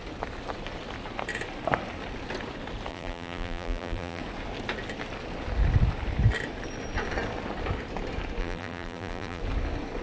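Bicycle rattling and clicking over a rough road, with steady tyre and road noise and bursts of wind rumble on the microphone about five and a half seconds in and again near the end.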